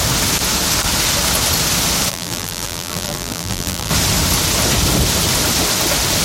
Manlleu, Barcelona, España - Pedregada
Pedregada/Manlleu/Cataluña
Manlleu, Barcelona, Spain, 18 April 2012, ~02:00